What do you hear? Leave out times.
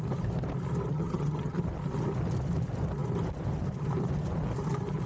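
DN-class iceboat's steel runners gliding over the ice at racing speed, a steady low rumble that does not let up.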